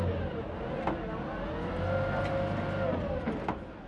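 Water shuttle boat's engine running with a steady low hum; its pitch rises and then falls back about halfway through as the boat manoeuvres.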